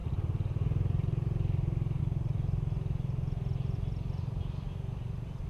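A small motorcycle engine passing, louder about a second in and slowly fading away.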